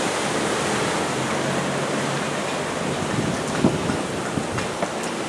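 Heavy thunderstorm rain pouring down in a steady rushing hiss, with a few short taps.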